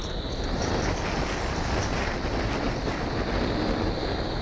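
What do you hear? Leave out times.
Rushing wind noise from the airflow over the onboard camera of a Phoenix 2000 RC glider gliding with its motor off.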